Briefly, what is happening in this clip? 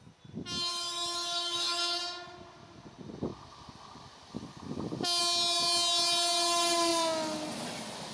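WAP7 electric locomotive sounding two long horn blasts.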